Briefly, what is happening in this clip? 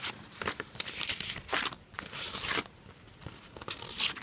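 Paper sticker sheets rustling as they are leafed through and shuffled by hand, in a string of short, irregular swishes.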